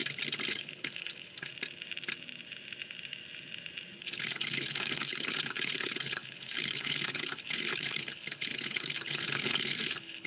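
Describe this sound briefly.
Typing on an Apple II+ keyboard.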